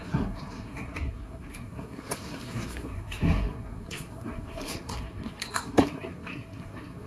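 Eating sounds from a seafood boil: quiet chewing and mouth sounds, with scattered small clicks and cracks of fingers working shellfish in a foil tray.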